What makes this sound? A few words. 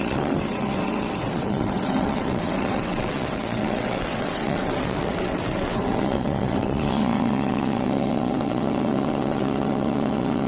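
air compressor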